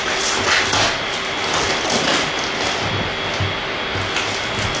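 Foil wrapper of a trading-card pack crackling as it is handled and torn open by hand, in several short crinkles, the loudest about a second in.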